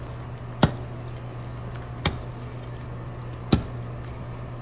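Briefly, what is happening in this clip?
Hammer blows at a building site.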